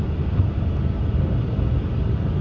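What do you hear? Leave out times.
Ferry boat underway, its engine running in a steady low rumble.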